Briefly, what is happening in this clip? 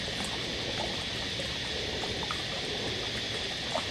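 Steady high-pitched insect chorus.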